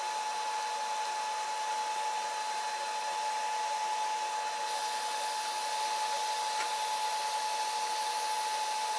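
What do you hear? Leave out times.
A K40 CO2 laser cutter running while it cuts cardboard: a steady whir of its fans and pumps with a steady hum.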